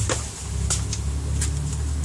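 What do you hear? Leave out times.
Cordless drill running into wooden roof battens in bursts.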